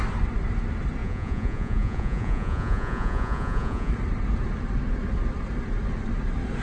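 Road and engine noise inside a Honda Accord's cabin while driving: a steady low rumble, with the whoosh of an oncoming car passing just after the start and another near the end.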